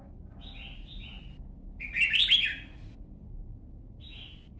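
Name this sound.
bulbul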